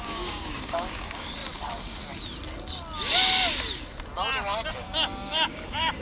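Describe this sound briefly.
Wind rumbling on the microphone.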